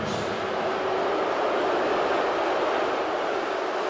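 Steady din of a hockey arena crowd.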